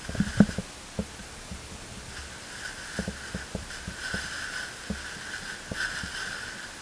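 Soft thumps and handling rustle from gloved hands skinning a shot rabbit, the loudest knocks about half a second in and another run of them a few seconds later, over a faint steady high-pitched hum.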